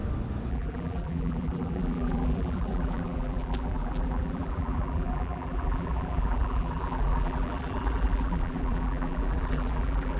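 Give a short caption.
City street ambience: a steady hum of road traffic with a low rumble underneath.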